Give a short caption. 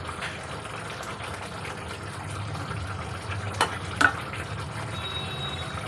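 Curry bubbling in a pan on the stove, a steady simmer.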